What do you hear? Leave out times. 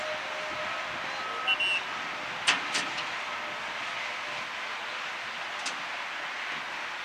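Outdoor field ambience: a steady hiss of wind and distant road traffic.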